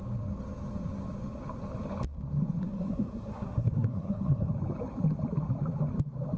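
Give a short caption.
Muffled underwater sound of pool water heard through a submerged waterproof camera: an uneven low churning rumble from water moving around swimmers that grows louder, with a couple of sharp clicks.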